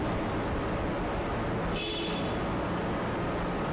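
Steady background hiss, with a brief high tone about two seconds in.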